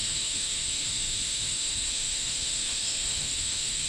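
Steady high-pitched drone of an insect chorus, with two short rising chirps, one near the start and one about three seconds in.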